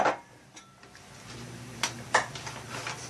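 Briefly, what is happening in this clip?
A few sharp clicks and knocks in a kitchen.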